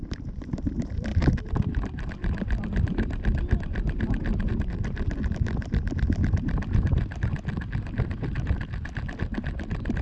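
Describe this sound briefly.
Rumble and rustle on a 360° camera strapped to a trotting Yorkshire terrier's harness, with rapid light ticking as the mount jostles with the dog's steps.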